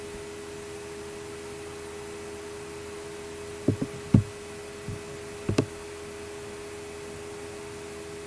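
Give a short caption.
Steady electrical hum with a few pitched tones.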